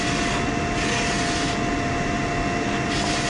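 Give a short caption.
HP Designjet 800PS wide-format inkjet printer printing.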